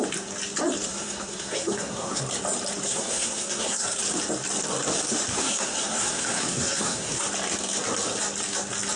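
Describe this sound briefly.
Three-week-old German Shepherd puppies lapping and smacking at their food in a shared bowl: a steady run of small, wet clicks, over a faint steady hum.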